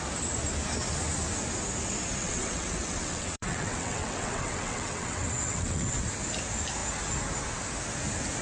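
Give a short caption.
Road traffic on a busy city street: a steady wash of cars and motor scooters driving past, swelling as vehicles go by.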